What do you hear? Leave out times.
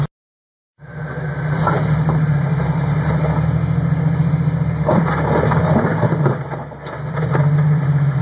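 Jeep Wrangler's engine running steadily at low revs as it crawls over rock, with a few short knocks along the way.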